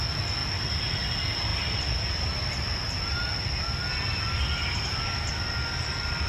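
Outdoor city ambience: a steady low rumble of distant traffic, with a constant high-pitched whine over it and a few faint whistle-like tones in the second half.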